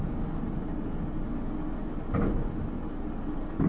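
Fireworks shells bursting in the distance: two booms, one a little past halfway and a louder one near the end, over a steady low rumble.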